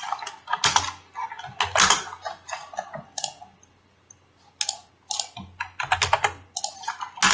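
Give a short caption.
Typing on a computer keyboard: fast runs of keystrokes, broken by two short pauses.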